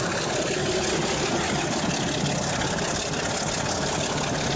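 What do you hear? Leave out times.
Steady running noise of a moving diesel-hauled train heard from an open carriage window: the Class 26 locomotive's Sulzer six-cylinder diesel engine working ahead, mixed with wind rush past the microphone and wheels on the rails.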